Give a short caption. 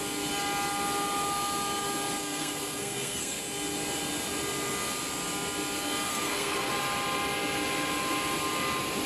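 Spindle of a CF-DZ1625ATC1 CNC router routing a circular ring out of a wood panel: a steady whine over the rush of cutting.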